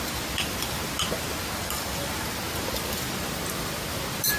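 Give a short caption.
Steady background noise with three short sharp clicks or clinks.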